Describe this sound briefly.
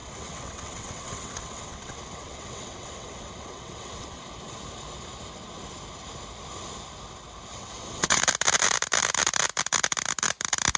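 Nico Funky Monkey ground fountain firework burning with a steady hiss and a few single sharp pops.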